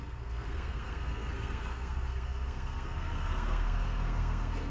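Heavy truck's diesel engine and road noise heard from inside the cab while driving: a steady low rumble that grows slightly louder about four seconds in.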